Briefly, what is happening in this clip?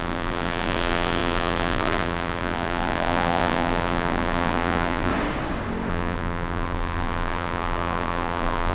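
Road traffic: cars and larger vehicles passing one after another, their engines humming low, the noise swelling and fading with each pass.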